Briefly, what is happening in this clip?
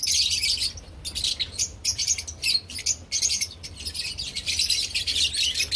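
A flock of lovebirds chattering together.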